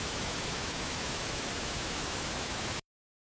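Loud, steady hiss of static noise, spread evenly from low to high pitch, that cuts off abruptly to silence near the end.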